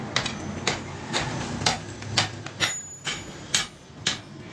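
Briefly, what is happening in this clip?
Hand hammer striking a red-hot iron rod on a steel block anvil as it is bent into a ring.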